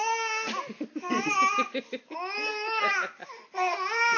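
A baby squealing and laughing: long, high-pitched squeals with a wavering pitch, and a run of quick laughs about a second in.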